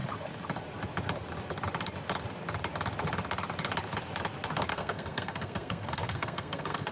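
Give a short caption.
A car rattling and jolting along a rough unpaved road, heard from inside: a steady low rumble with dense, irregular clicks and knocks.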